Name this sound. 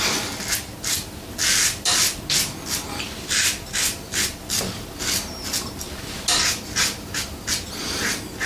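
safety razor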